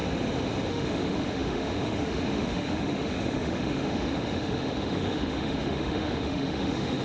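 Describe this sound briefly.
Steady cabin noise of a jet airliner descending on approach: engine hum and rushing air with a faint high whine.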